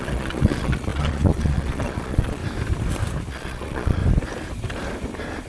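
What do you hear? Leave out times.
Wind buffeting the microphone over a downhill mountain bike descending at speed: tyres on dirt and the bike rattling over rough ground, with many scattered knocks.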